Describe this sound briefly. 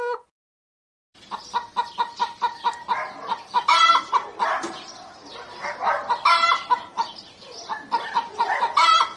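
Hens clucking in quick runs of short clucks, broken by louder drawn-out squawks. The sound comes in several separate takes with brief silent gaps between them. In one take, several birds call over a noisy background.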